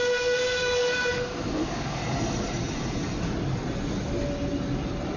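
Steam locomotive's whistle blowing one long, loud blast that cuts off about a second in, followed by the locomotive and its carriages rumbling past close by.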